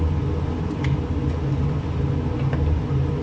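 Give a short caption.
Wooden spoon stirring meat in tomato sauce in a stainless steel pot.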